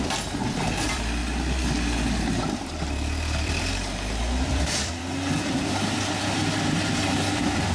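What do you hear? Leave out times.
Rock-crawling buggy's engine working at low speed as it crawls up a steep rock face, with a low rumble that rises and falls in revs as the driver feeds throttle.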